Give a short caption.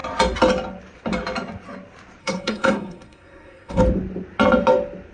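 Metal spatula knocking and scraping against a ridged grill pan as bread slices are shifted and lifted: about ten sharp, irregular clinks, each with a brief metallic ring.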